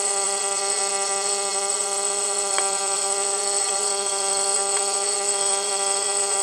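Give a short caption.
Vacuum pump running with a steady hum while a plastic vacuum bag is held down over a leather holster for vacuum forming.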